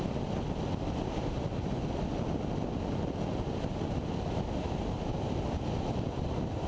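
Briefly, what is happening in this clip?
Wind buffeting the microphone of a Honda VFR800X Crossrunner motorcycle cruising at a steady speed, with the bike's engine and road noise running beneath it. The noise stays steady throughout, with no revving.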